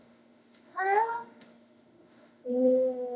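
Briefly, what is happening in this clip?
Four short, high-pitched wordless vocal calls, each sliding in pitch, the last one longer and the loudest, over a steady low hum; a single sharp click falls between the first two calls.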